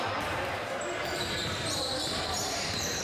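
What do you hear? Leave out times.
Live basketball game sound in a reverberant gymnasium: the ball bouncing on the hardwood court amid players' voices and calls.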